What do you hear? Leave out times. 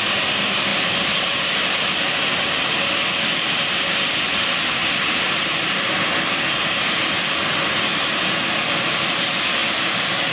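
Embraer E190 regional jet's twin turbofan engines (GE CF34-10E) running at taxi power as the jet rolls slowly toward the listener: a steady, loud jet whine and rush.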